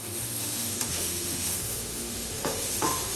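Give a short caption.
Riced cauliflower, meat and chopped peppers sizzling as they are stir-fried in a wok. Now and then a spatula scrapes and taps sharply against the pan.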